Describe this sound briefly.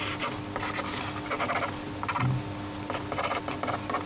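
Pencil scratching on paper in quick, irregular sketching strokes.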